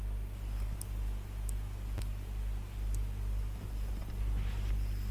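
Steady low electrical hum under a faint hiss, with a few faint clicks.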